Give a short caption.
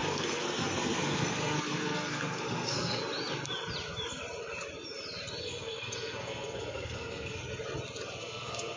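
Steady low running of a slow-moving vehicle engine with road noise, with birds chirping now and then.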